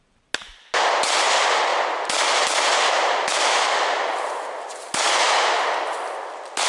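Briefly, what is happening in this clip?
Glock 43 9mm subcompact pistol firing, single shots and quick strings with pauses between, each shot trailing off in a long echo.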